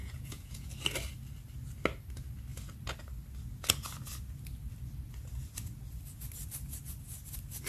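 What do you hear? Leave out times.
A strip of black cardstock being handled, bent and pressed into place.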